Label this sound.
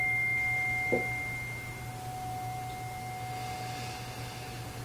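singing bowl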